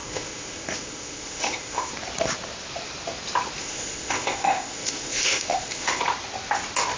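A dog gnawing on a bone treat: faint, irregular crunching and clicking bites with short pauses between them.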